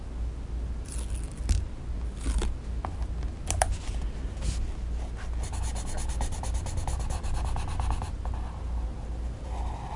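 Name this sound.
coloured pencil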